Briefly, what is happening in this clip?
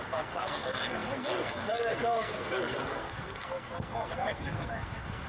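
Men's voices talking and calling out on an outdoor sports field between plays.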